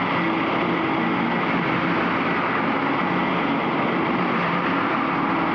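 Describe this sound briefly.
DGF500 floor grinder running with PCD diamond teeth, grinding bitumen adhesive off concrete: a loud, steady grinding noise over a constant motor hum.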